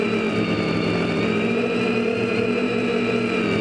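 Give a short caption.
Quadcopter's four Tiger Motor MT2216-9 1100kv brushless motors spinning APC 9x4.7 propellers in fast flight, a steady layered whine and hum whose pitch dips slightly and rises again with the throttle, picked up by the GoPro riding on the frame.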